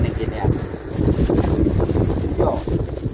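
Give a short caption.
A man's voice talking indistinctly, with wind buffeting the microphone as a low rumble.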